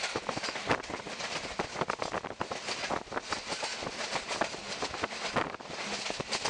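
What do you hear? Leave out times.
Train running at speed, heard from inside a carriage: a steady rush of running noise broken by frequent short clicks and clatter of the wheels over the rails.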